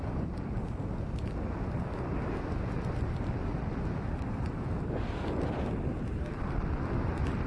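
Wind buffeting the microphone on the open deck of a moving car ferry: a steady, low rushing noise.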